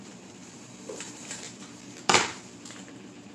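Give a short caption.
Zip-top plastic bag rustling and crinkling as it is handled.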